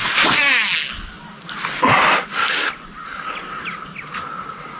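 A cast with a baitcasting reel: the spool whirs as line pays out, falling in pitch as it slows. A sharp knock follows about two seconds in, then a fainter, steady reel whir as the grub is retrieved.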